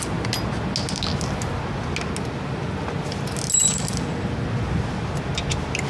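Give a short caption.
Metal hand tools and sockets being handled, giving scattered light clicks and clinks.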